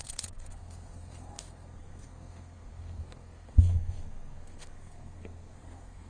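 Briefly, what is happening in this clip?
Biting into a seaweed-wrapped triangle kimbap.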